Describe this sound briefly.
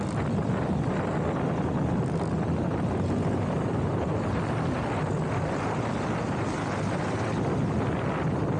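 Honda CRF X enduro motorcycle's single-cylinder four-stroke engine running at a steady pace while riding.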